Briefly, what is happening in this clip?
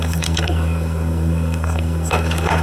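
Plastic wrap and cardboard packaging crinkling and clicking as an item is lifted out of its box: a few scattered sharp rustles.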